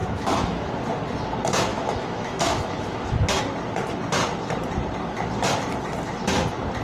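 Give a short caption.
Gift-wrapping paper on a small cardboard box crinkling and tearing as it is picked at and peeled off by hand.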